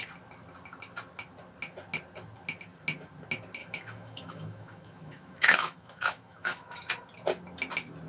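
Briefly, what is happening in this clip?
Close-miked crunching and chewing of crispy puffed snacks, honey twists and Cheetos, bitten and chewed by mouth: irregular sharp crunches, some bites much louder than the rest.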